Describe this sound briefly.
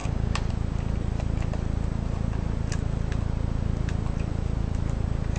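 A few light, scattered clicks of a small screwdriver driving the keyboard screws into the metal underside of a laptop, over a steady low hum.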